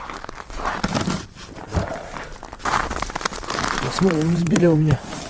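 Footsteps crunching on snow-covered river ice, with clothing rustling, in irregular bursts; a short bit of voice about four seconds in.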